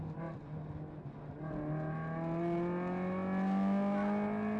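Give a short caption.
Rally car engine heard from inside the cabin under hard acceleration.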